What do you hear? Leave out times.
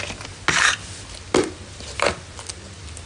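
Soft, fluffy slime being squeezed and poked by hand, giving irregular sticky pops and crackles, a few much sharper than the rest.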